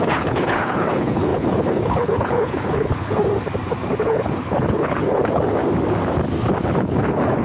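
Wind buffeting the microphone of a helmet-mounted action camera on a moving electric scooter, a steady rushing noise with road noise underneath. From about two seconds in, a fainter pitched sound comes and goes for a couple of seconds.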